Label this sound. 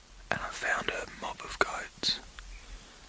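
whispering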